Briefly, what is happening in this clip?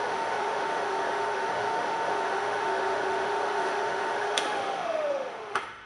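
Bridgeport Series 1 variable-speed vertical mill running with a steady whine.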